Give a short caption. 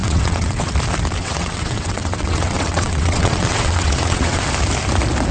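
Heavy thunderstorm rain, a dense steady hiss.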